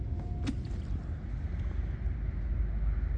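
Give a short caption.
Electric RC speedboat (M700 Mono, 3674 2200 kV brushless motor on 4S) running across the water, its motor and propeller whining.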